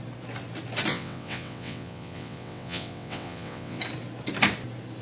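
Craft materials being handled on a worktable: several short, sharp taps and clicks at irregular intervals, the loudest a pair about four and a half seconds in, over a steady low hum.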